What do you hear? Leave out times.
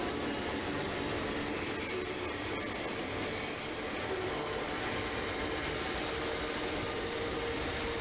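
Freight train wagons rolling through a tight curve, their steel wheels squealing against the rails in steady whistling tones over the rumble of the wagons.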